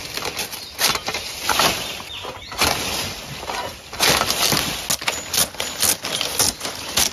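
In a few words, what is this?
knife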